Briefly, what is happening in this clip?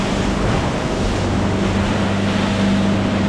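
A small trailer boat under way at speed: the motor drones with a steady low hum, over the rush of water along the hull and wind buffeting the microphone.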